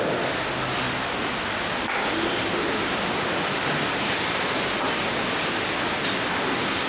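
Steady hiss of background room noise, with a few faint knocks: once about one and a half seconds in, again about four and a half seconds in, and near the end.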